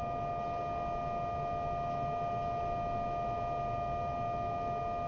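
Steady two-tone DTMF touch-tone for digit 1 (about 700 and 1200 Hz together) from a keyed amateur radio transmitter, held unbroken as a test tone while the repeater link's transmit level is set.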